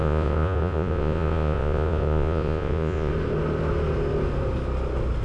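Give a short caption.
Motorcycle engine running steadily under heavy load, pulling up a very steep climb.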